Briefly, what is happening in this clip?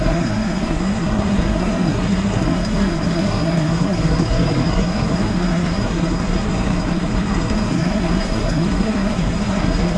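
Helicopter cabin noise in cruising flight: engine and rotor drone, steady and unchanging, with a constant high whine over it.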